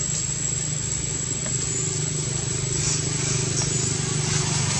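A motor vehicle's engine running with a steady low hum, growing gradually louder toward the end.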